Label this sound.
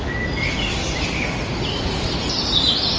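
bird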